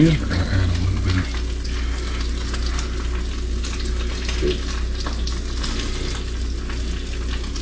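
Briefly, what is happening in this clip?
Steady sizzle of food frying in butter in a pan, over a low hum.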